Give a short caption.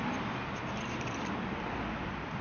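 Steady noise of road traffic.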